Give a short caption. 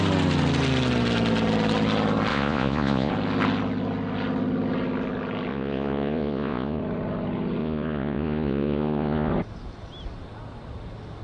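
Messerschmitt Bf 109 fighter's piston engine running loud as it flies past.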